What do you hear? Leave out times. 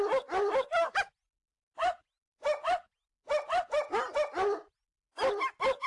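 A ringtone made of dog barks sequenced into fast rhythmic runs.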